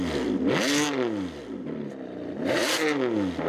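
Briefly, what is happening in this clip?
Ferrari 599 GTB Fiorano's 6.0-litre V12 revved from idle in repeated quick blips. Each one rises and falls sharply, often two or three close together, with short stretches of steady idle between.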